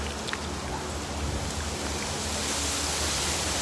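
Steady, faint outdoor background hiss with a low hum beneath it, and a faint click about half a second in.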